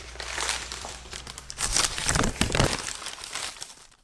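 Paper takeout bag and paper burger wrapper crinkling and rustling as the food is pulled out and unwrapped, loudest about halfway through.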